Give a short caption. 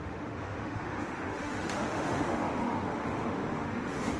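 Steady hum of city traffic.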